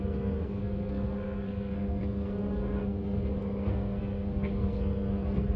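A steady engine-like hum at one constant pitch, over a low rumble.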